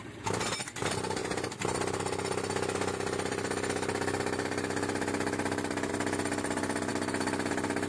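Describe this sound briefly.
Compressor-fed pneumatic breaker (jackhammer) hammering continuously into the soil at the bottom of a hand-dug well.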